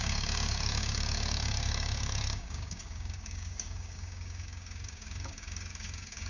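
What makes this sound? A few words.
tractor engine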